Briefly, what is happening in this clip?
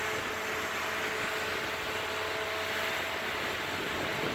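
Wind blowing steadily across the microphone.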